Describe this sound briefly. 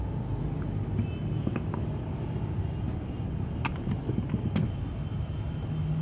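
Steady low engine-like hum of passing vehicles.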